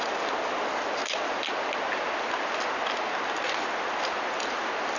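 A gray wolf chewing a pig's ear: a few short, sharp crunches, the loudest about a second in, over a steady faint hiss.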